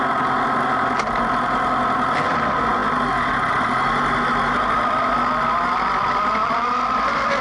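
Suzuki GSX-R1000 K7's inline-four engine idling just after a start, then pulling away, with the engine note shifting in pitch about four and a half seconds in. A sharp click sounds about a second in.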